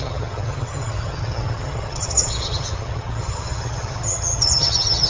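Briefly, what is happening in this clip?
Asian fairy-bluebird calling.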